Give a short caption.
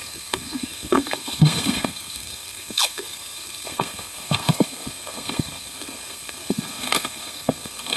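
Handling of a foam box while packing tape is cut with scissors and pressed on to seal its lid: scattered irregular clicks, taps and short rustles.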